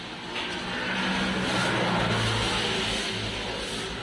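A motor vehicle passing by: its engine hum and road noise swell to a peak about two seconds in, then fade.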